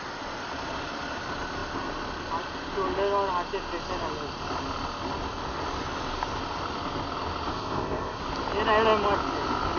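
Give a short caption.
Motorcycle running at highway speed, its engine and road noise under wind rushing over the microphone.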